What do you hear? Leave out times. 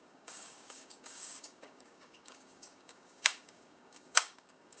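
Plastic screen bezel of an HP G71 laptop being pressed back onto the lid, its clips snapping into place: a long string of sharp, irregular plastic clicks, some much louder than others.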